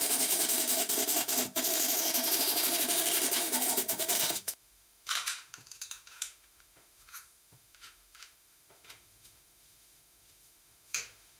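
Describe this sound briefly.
A few sharp hammer taps.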